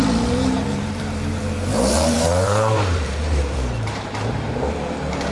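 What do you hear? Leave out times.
Lotus Elise sports car engine pulling away under throttle.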